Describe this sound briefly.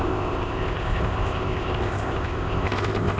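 Varla Eagle One 2.0 dual-motor electric scooter riding at about 22 mph: steady wind buffeting on the microphone and tyre rumble, with a faint steady whine from the hub motors.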